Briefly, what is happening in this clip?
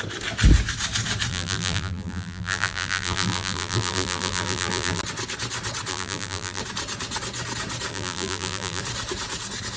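Sandpaper rubbed by hand back and forth over a wooden knife handle.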